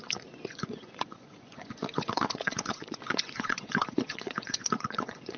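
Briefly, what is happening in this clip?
Close-miked crunching and chewing of baked clay diya pieces and chalky white clay: crisp, irregular crunches that come in clusters with short quieter pauses.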